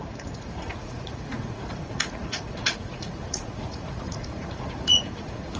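Kittens eating wet cat food from a plate, faint: scattered soft chewing and lapping clicks. A short high-pitched squeak comes about five seconds in.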